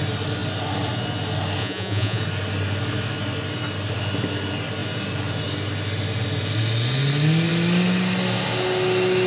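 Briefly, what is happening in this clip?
Small corded electric mini polisher with an orange foam pad running against a plastic headlight lens.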